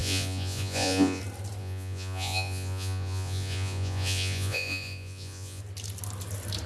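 Water splashing into a steel kitchen sink from a tap, with a few sharp clinks of steel utensils, one ringing briefly about four and a half seconds in, over a steady low hum.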